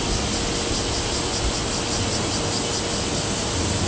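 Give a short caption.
Steady, high-pitched buzzing of summer cicadas, with a low, steady drone from the passing car carrier underneath.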